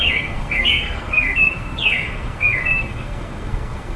Robin singing on a quiet street.